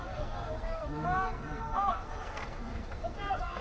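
Men's voices shouting on and beside an American football field as a play starts: repeated loud calls that carry but cannot be made out as words, over open-air stadium background noise.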